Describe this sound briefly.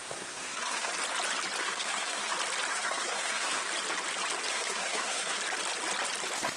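Steady rain falling.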